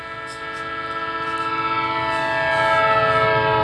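Train horn sounding one long, multi-note chord that swells louder and sags slightly in pitch near the end, with a low rumble of the passing train building underneath.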